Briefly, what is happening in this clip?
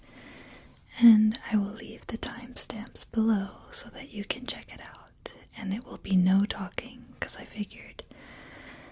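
Only speech: a woman speaking softly, half-whispered, close to the microphone.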